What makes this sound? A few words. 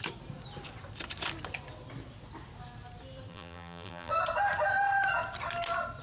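rooster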